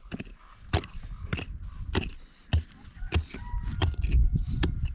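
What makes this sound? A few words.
digging tool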